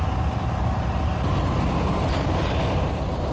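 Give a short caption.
Cars driving through deep snow on a road in a blizzard: a steady rumble of engines with tyre and road noise.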